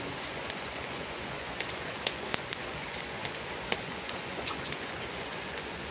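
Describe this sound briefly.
Steady rain hiss with scattered sharp pops and crackles from a wood campfire burning.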